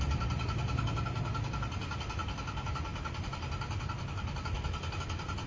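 A burning car's engine still running at a steady idle while the engine compartment smokes heavily, a steady low rumble with a thin steady whine above it.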